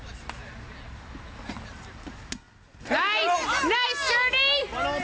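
Several players shouting and cheering in loud, high-pitched voices, starting suddenly about halfway through. Before that there is only low outdoor noise with a few faint clicks.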